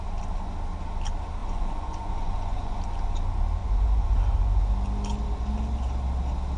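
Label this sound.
car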